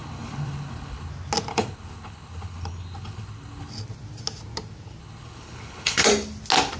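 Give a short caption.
Valeo LAD5G HID ballast and headlight housing being handled and fitted together: irregular light clicks and knocks.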